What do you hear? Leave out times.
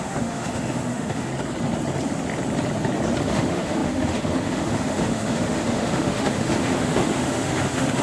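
Electric power wheelchair rolling over interlocking paving stones: a steady rumble of the tyres and drive, with no grinding from the gearbox (reducer), whose grinding fault on rough ground does not show.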